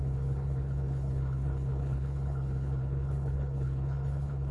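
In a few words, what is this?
car engine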